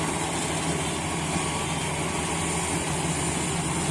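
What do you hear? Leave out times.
GAM tracked rice combine harvester running steadily under load as it cuts the crop: engine and harvesting machinery running together at an even pitch.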